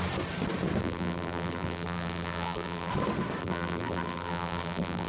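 Fireworks display going off in quick succession: a dense, continuous crackle of many small bursts with no pauses.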